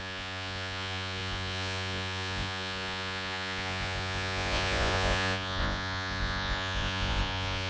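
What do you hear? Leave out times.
Stock four-door Jeep Wrangler's engine running steadily at low revs as it crawls slowly over bare rock, a low hum throughout.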